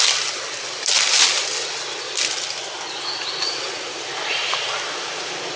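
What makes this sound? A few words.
rustling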